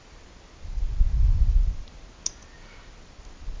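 Computer keyboard being typed on: a low rumble lasting about a second, then one sharp key click about halfway through. A voice begins just before the end.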